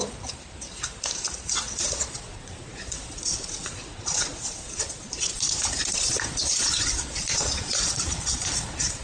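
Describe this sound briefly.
Fluffy slime made from clear glue, borax and shaving foam being kneaded and pulled by hand, giving faint sticky squelches and small crackling pops as trapped air bursts. The slime is still too sticky and clings to the fingers.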